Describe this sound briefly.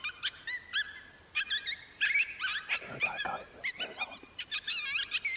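Coyote yipping and howling.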